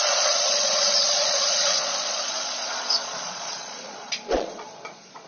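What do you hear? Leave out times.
Electric coffee grinder grinding roasted coffee beans.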